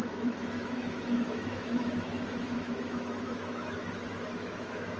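Steady machine hum: a low drone with a wavering tone over a low rumble.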